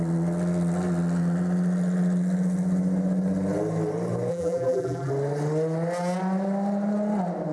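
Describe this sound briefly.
Ferrari FXX K's 6.3-litre V12 running at a steady high idle, loud and even.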